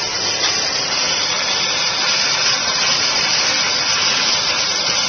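Hand-held propane torch burning with a steady hiss, its flame played over a carbon-fouled spark plug to burn the deposits off.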